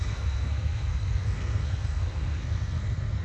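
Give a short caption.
Jet airliner's engines spooling up to takeoff power.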